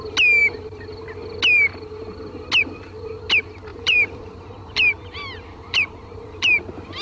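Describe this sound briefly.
Bird-like chirping calls in an electro-acoustic score, each a short call that drops quickly in pitch.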